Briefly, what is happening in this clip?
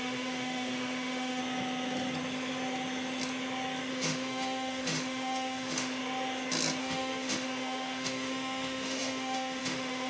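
Electric hand mixer running steadily at low speed, its beaters whirring through cake batter as the dry ingredients are mixed in, with occasional light clicks.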